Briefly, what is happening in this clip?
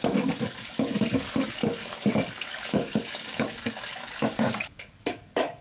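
Tap water running steadily into a bowl and a large metal washing basin while dishes are washed, with clinks and knocks of crockery and utensils.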